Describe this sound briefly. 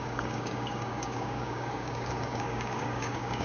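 Scattered light, irregular ticks and clicks of a small wire-cage desk fan being handled, its metal guard and base knocking against fingers, over a faint steady hum.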